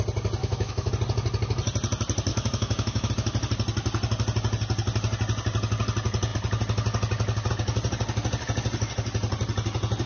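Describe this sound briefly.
Suzuki DR 800 Big's 779 cc single-cylinder engine idling steadily with an even, rapid thump.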